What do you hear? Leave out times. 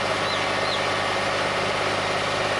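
Fiat 480 tractor's three-cylinder diesel engine running steadily.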